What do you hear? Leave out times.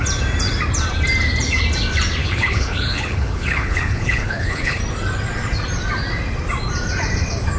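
Many birds calling without a break in a Great Cormorant nesting colony: a dense chorus of short chirps and squeaks, with fast high ticking rattles above them and a low rumble underneath.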